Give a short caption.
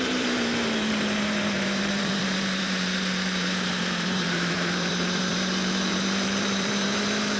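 Aprilia RSV4 Factory's V4 engine at racing revs, heard from the rider's position.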